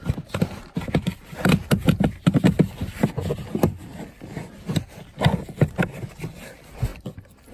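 Irregular clicks, knocks and scraping of a replacement recirculation door being worked up through the opening into the HVAC box under a truck's dashboard, with one sharper knock near the end.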